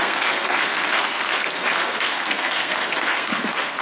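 Audience applauding steadily: many people clapping at once.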